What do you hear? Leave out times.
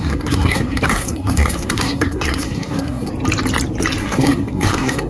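Spatula stirring penne through a thick cream sauce in a frying pan: faint, irregular wet squelches and small clicks.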